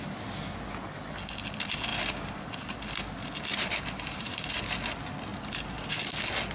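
Common rain frogs digging into soil: irregular small crackles and scratches of loose earth being pushed aside, over a steady low hum.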